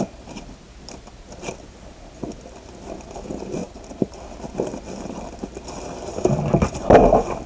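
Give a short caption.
Hands pulling a wide sheer glitter ribbon off a paper-wrapped gift box, with scattered rustling of ribbon and wrapping paper and scraping of the box on a cutting mat.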